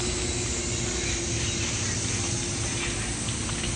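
Steady hum with an even rushing noise and a low steady tone underneath, like a running fan or machine.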